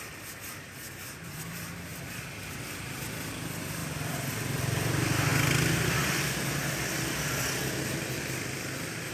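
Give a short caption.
A passing road vehicle swells to a peak and fades, the loudest sound.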